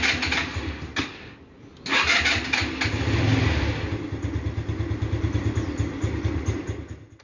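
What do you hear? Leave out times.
SYM Jet Power 125 scooter's single-cylinder engine being cranked by its electric starter in repeated attempts: hard starting, which the owner puts down to a faulty spark plug.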